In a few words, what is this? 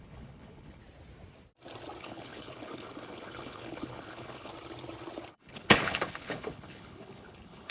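knocking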